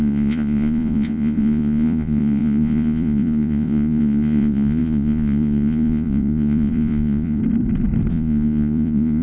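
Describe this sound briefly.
Steady rolling noise of a time-trial bike on asphalt, with wind rushing over the handlebar-mounted microphone and a low steady hum.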